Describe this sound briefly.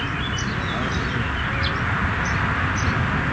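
Arriva class 845 diesel multiple unit (ex-DB class 628) approaching, its engine and running noise building steadily louder as it nears. Small birds chirp throughout.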